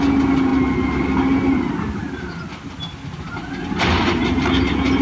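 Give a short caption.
Peterbilt 320 garbage truck with an Amrep side-loader body revving its engine to run the hydraulics.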